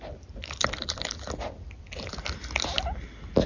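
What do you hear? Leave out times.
Mother dog licking her newborn puppy up close: faint, irregular wet licking and mouth clicks.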